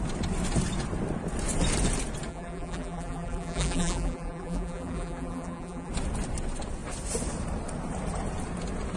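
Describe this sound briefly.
A vehicle being driven over a rough, broken road, heard from on board: a steady rumble of engine and road noise with knocks and rattles.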